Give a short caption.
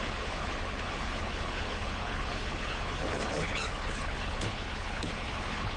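Semi truck's diesel engine running steadily with a low hum.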